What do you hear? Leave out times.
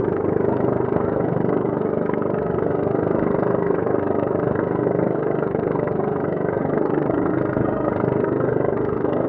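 Engine of a motorized outrigger boat running at a steady speed while under way, a constant drone with water and wind noise around it.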